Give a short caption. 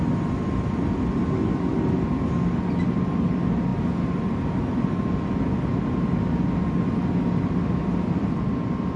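Amtrak passenger train standing at the platform: a steady loud hum from the train, with a low drone and a higher steady tone.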